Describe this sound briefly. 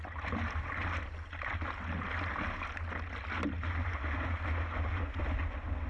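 Wind buffeting the microphone and water rushing past a stand-up paddleboard riding breaking waves, a steady loud rush with a deep rumble.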